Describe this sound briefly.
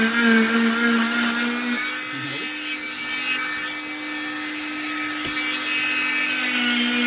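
Oscillating cast saw with an attached vacuum hose running as it cuts through a fiberglass wrist cast. Its whine wavers in pitch as the blade is pressed into the cast.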